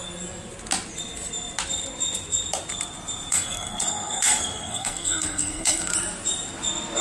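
Plastic back cover of a Kechaoda K4500 rugged feature phone being pressed and snapped into place over the battery: a dozen or so sharp clicks at irregular intervals, the loudest around the middle.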